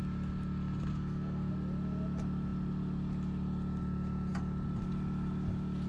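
Engine running steadily, a constant low drone with its overtones, with a few faint clicks over it.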